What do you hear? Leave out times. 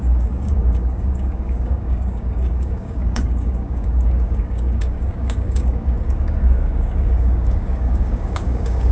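Prairie dogs chewing slices of dried zucchini, with an irregular sharp crunch now and then over a steady low hum.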